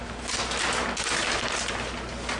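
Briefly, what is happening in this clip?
Thick plastic sheeting crinkling and rustling in irregular bursts as it is folded and tucked around a mattress.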